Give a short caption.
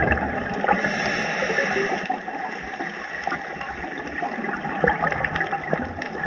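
Scuba breathing heard through an underwater camera housing.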